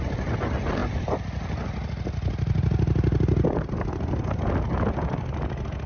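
Suzuki V-Strom motorcycle engine revving while its rear wheel spins in soft sand, the bike stuck. It is loudest for about a second, around two and a half seconds in, then eases off.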